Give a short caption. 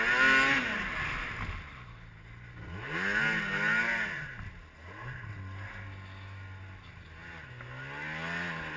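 Ski-Doo MXZ 600 snowmobile's two-stroke twin engine being throttled up and down. About five strong surges each rise in pitch and fall back, with lower running between them.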